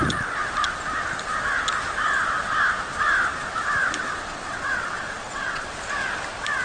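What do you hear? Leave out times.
A flock of birds calling at once.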